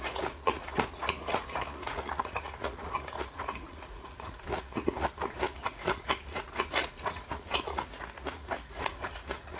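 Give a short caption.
Close-up chewing of a raw napa cabbage leaf wrap (ssam).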